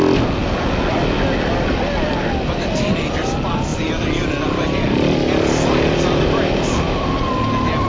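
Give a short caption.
Police siren wailing.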